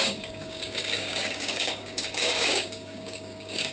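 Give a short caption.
Steel dental instruments clinking and rattling as they are taken from the tray.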